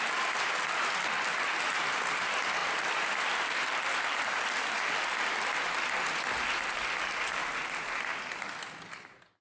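Audience applauding steadily in a theatre, a dense patter of many hands clapping, which fades out near the end.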